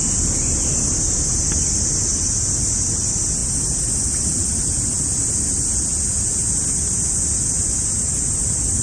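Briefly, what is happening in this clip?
Steady, high-pitched insect chorus, an unbroken buzzing drone with no change in level.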